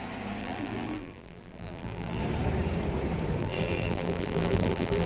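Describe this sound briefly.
Street traffic sound.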